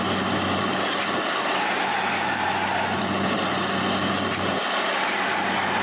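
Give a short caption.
Truck-mounted borewell drilling rig running loud and steady as it drills, its engine note under a broad rushing noise of air and cuttings blowing up out of the bore.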